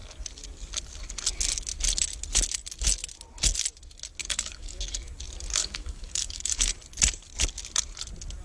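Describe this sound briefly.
Metal trad climbing gear (carabiners, cams and nuts on the harness rack and quickdraws) clinking and jingling as the climber moves up the crack.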